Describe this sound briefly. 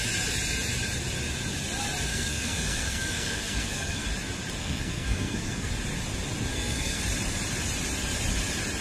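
City street ambience.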